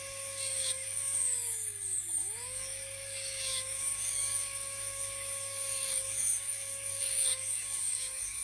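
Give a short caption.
Jeweller's rotary handpiece spinning a small diamond cutting wheel, whining at a steady pitch as it cuts decorative facets into a ring made from a fork, with a hiss of the wheel on the metal.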